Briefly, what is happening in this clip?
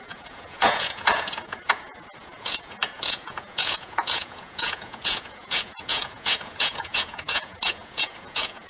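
Ratchet wrench with an 18 mm socket clicking as a brake caliper carrier bolt is undone.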